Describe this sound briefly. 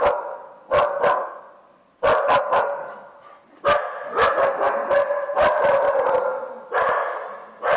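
A dog barking loudly and repeatedly, in runs of one to several barks with short pauses between them.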